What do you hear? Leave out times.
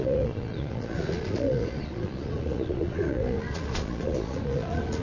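Domestic pigeons cooing over and over, several birds overlapping.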